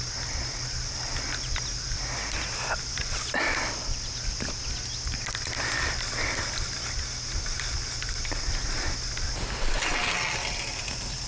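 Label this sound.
outdoor ambience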